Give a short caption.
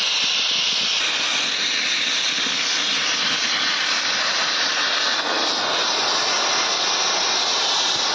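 Oxy-fuel gas cutting torch cutting through an iron ingot, its cutting-oxygen jet giving a loud, steady hiss.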